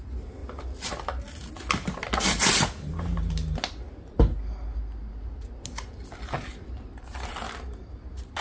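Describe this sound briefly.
Paper coffee bag rustling and crinkling as it is handled and opened.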